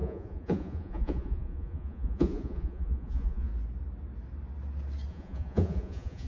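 A few sharp knocks and taps from a window-tint squeegee and hands working against the rear hatch glass, over a low steady hum.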